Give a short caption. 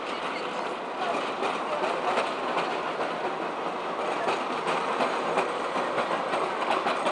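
Low-floor electric tram running past on its rails.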